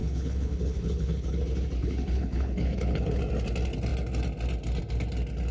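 The supercharged 6.2-litre LSA V8 of a ZL1 Camaro is running. Its exhaust note is a steady low rumble, heard at the quad tailpipes.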